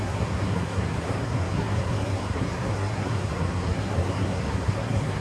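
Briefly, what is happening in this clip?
Steady cockpit noise of an Airbus A320 full flight simulator: a constant low rumble with a rushing hiss over it, the simulated engine and airflow sound of the aircraft flying on its one remaining engine.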